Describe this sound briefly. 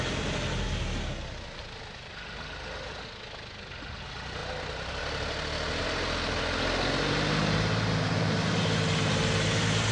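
John Deere tractor's diesel engine running under load as it pulls a rotary tiller through a flooded paddy, with the tiller churning wet mud.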